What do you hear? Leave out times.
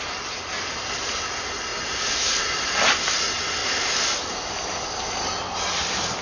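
Upright steam engine being run on low boiler pressure.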